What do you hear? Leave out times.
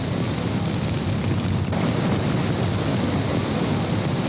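Steady rushing rumble of a lava flow and burning buildings.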